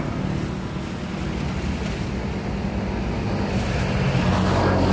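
A motor vehicle engine running steadily, a low hum that grows louder near the end, with wind noise on the microphone.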